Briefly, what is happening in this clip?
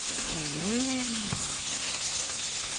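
Chicken, eggplant slices and sausages sizzling in oil on an electric grill pan, a steady even hiss.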